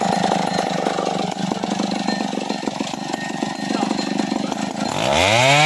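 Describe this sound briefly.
Stihl two-stroke chainsaw idling.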